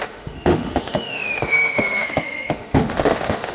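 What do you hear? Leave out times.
Fireworks going off: a string of sharp bangs and crackles.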